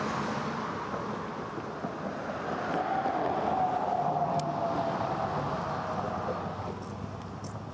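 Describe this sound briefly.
Steady road traffic: the running noise of passing cars.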